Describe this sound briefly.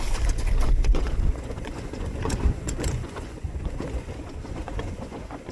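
Mountain bike descending a rocky trail: tyres crunching and rattling over stones, with frequent sharp clicks and knocks from the bike. Wind buffets the microphone in low rumbling surges.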